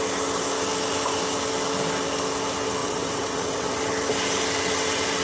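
Armadillo meat sizzling in a hot frying pan on an induction cooktop as pieces are laid in: a steady hiss that grows a little louder about four seconds in, over a steady low hum.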